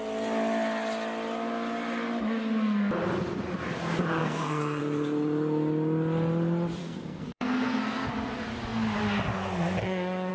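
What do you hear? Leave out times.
Hill-climb race cars, including a Simca Rallye saloon, revving hard up a winding road. The engine note climbs and drops again and again through the gear changes, and it cuts off abruptly a few times between passes.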